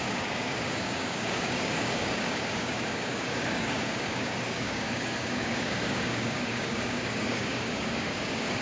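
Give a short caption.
Railway track-maintenance machine working along the line: a loud, steady mechanical din of its engines and conveyors, with a low hum underneath.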